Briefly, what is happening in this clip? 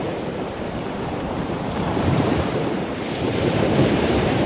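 Ocean surf.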